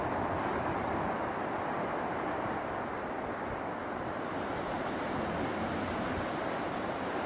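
Sea surf breaking and washing around rocks, a steady rushing, with wind buffeting the microphone.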